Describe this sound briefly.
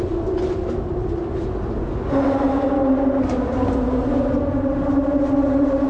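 Steady drone of passing vehicle traffic: a few strong held tones over a low rumble.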